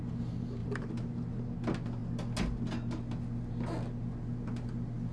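A steady low hum runs throughout, with a few scattered short knocks and clicks; the loudest come about two and two and a half seconds in.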